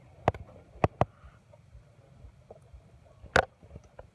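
A few short, sharp clicks and knocks, one of them loudest about three and a half seconds in, over a low rumble.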